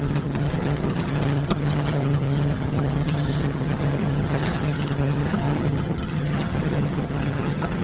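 Opel Corsa 1.5-litre diesel engine running steadily as the car drives over a dirt track, heard from inside the cabin, with tyre and road rumble and occasional clicks and rattles.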